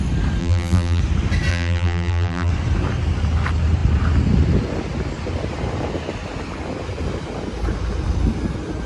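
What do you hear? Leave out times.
Steady low outdoor rumble of wind on the microphone and distant traffic.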